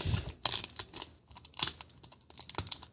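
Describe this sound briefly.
Fingers handling and unwrapping a small plastic toy jar. A few faint clicks come first.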